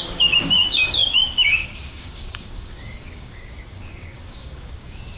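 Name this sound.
birds and bleat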